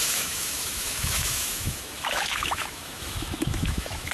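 Hands sloshing and splashing in shallow muddy water, with clusters of sharper splashes about halfway through and again near the end.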